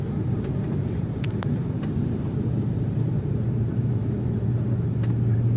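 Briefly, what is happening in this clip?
Airliner cabin noise while taxiing.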